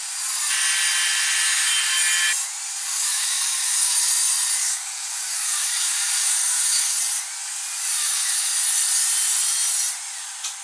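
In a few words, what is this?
angle grinder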